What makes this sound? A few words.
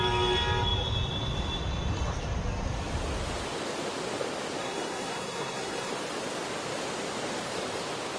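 traffic and floodwater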